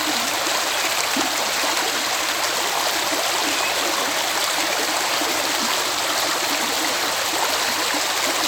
The sound of a river, including some background sounds like birds. The river is medium in size with a good amount of force, but not the most furious river in the world. The water was rushing over stones. Recorded in Australia, and looped in REAPER.
Have a sound request?